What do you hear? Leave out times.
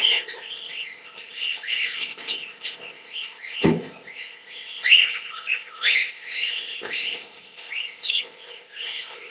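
A flock of caged budgerigars chirping and chattering continuously in quick, overlapping warbled calls.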